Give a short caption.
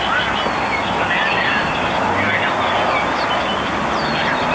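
Many small birds chirping and calling over one another in a dawn chorus: a dense run of short, high chirps over a steady outdoor hiss.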